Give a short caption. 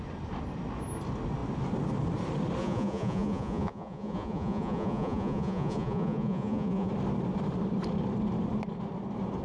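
San Francisco cable car rolling along its track: a steady, loud rumble and rattle of steel wheels and running gear on the rails.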